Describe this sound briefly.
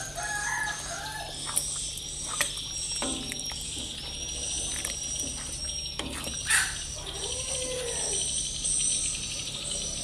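Coconut-milk cassava-leaf stew simmering in a wok, with irregular little pops and clicks from the bubbling. Chickens call in the background a few times.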